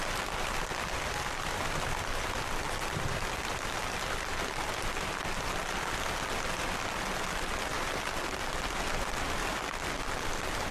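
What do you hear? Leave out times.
Heavy rain falling steadily: a dense, even patter of many small drops.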